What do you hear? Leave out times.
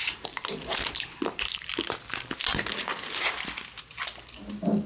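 Plastic casing of a fruit-shaped TikTok jelly crinkling and crackling as it is squeezed at the mouth, mixed with wet sucking and chewing of the jelly.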